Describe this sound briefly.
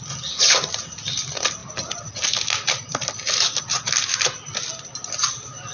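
Brown paper wrapping crinkling and tearing as it is pulled off a small wooden box, with scattered rustles and clicks.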